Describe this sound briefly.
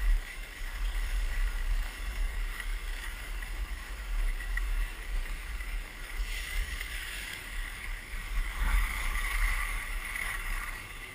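Skis hissing and scraping over packed snow during a downhill run, with wind rumbling on the microphone.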